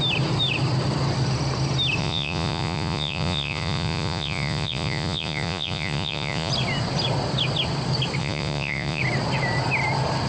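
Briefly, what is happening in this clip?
Steady high-pitched insect drone from crickets.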